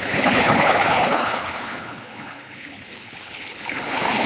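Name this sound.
sea waves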